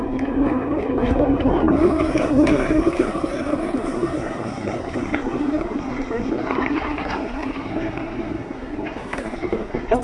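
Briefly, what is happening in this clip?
Electric mountain bike rolling along a leaf-covered dirt trail: steady rolling and drivetrain noise.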